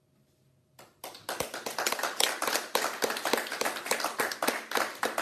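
A few people clapping their hands. It starts about a second in after a brief quiet and carries on as quick, dense, overlapping claps.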